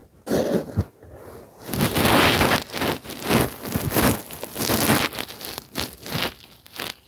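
Irregular rustling and scraping close to the microphone, crinkly and noisy, loudest about two to three seconds in and then coming in shorter bursts.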